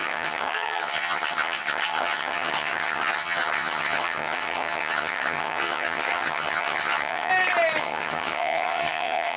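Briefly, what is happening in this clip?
Applause: a group clapping steadily.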